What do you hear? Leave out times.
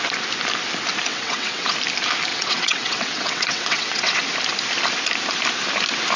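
Several puppies lapping and eating from a shallow tray: a dense, irregular run of small wet clicks and slurps.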